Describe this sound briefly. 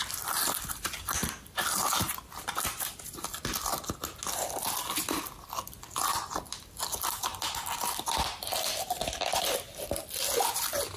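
Soft clay being pulled and torn out of small plastic bottles while the bottles are squeezed and handled: irregular crackling, clicking and squishing.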